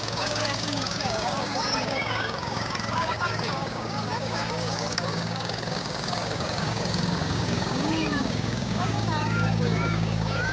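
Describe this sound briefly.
Helicopter rotor and engine drone from a low-flying helicopter under a crowd's loud chatter.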